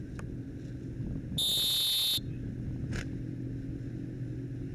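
A loud, high-pitched whistle blast lasting under a second, about one and a half seconds in, the umpire's sound signal given with a penalty flag. Under it, the outboard motor of the inflatable umpire boat runs steadily.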